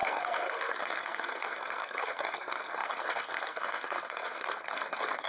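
A large crowd applauding, with dense, steady clapping and a brief shout from the crowd near the start.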